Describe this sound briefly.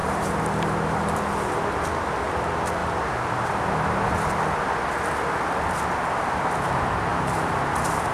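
Footsteps crackling over dry leaves and twigs on a forest floor, a scatter of short snaps and rustles, over a steady, fairly loud background noise.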